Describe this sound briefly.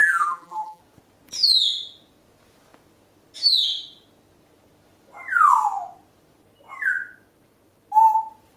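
Congo African grey parrot whistling a string of about eight clear single-note whistles, each a glide in pitch. The first swoops up, most slide down, and the highest few are short and sharp.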